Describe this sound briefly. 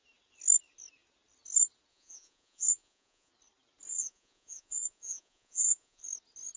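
Songbird nestlings begging.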